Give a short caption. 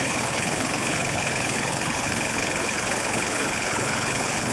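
Small engine of a MARKO tiller running steadily under load, driving a belt-driven snow-blower attachment as it throws snow.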